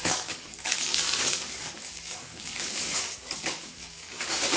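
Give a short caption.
Packing paper and a plastic bag crinkling and rustling as they are pulled out of a shipping box, in several irregular bursts.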